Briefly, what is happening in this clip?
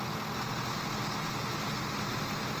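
Bull HD76 backhoe loader's diesel engine running steadily.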